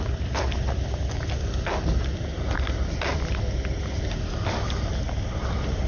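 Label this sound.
footsteps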